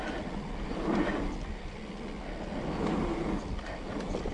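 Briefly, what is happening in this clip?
Mountain bike ridden along a dirt trail: tyres rumbling over the ground, with scattered knocks and rattles from the bike.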